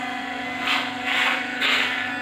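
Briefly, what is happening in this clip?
A steady droning hum of several held tones.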